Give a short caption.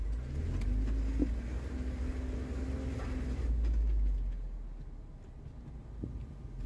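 Jeep Wrangler running off-road, heard from inside the cab: a low engine and drivetrain rumble.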